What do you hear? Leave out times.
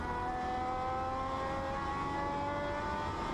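Rally car engine heard from inside the cockpit at speed on a stage, pulling through the gears.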